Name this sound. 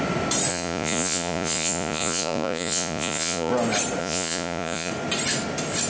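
metal utensils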